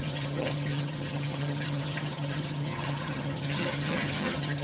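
Thick sweet-and-sour sauce simmering and bubbling in a wok, with a few louder pops about four seconds in, over a steady low hum.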